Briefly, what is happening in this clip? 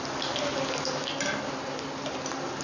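Round slices of bread deep-frying in hot oil in a wok: a steady sizzle with frequent sharp crackles and pops as they crisp into papdi.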